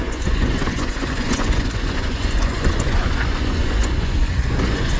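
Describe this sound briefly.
Mountain bike rolling fast down a dirt trail: steady rumble of the tyres on hardpack and wind rush on the action camera's microphone, with scattered small clicks and rattles from the bike.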